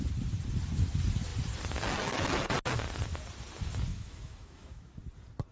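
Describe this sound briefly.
Wind buffeting the camera microphone: an uneven low rumble.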